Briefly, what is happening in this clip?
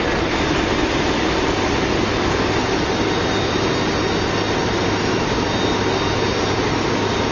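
Loud steady drone of the HC-130J's turboprop engines together with rushing air inside its cargo hold, rear ramp open.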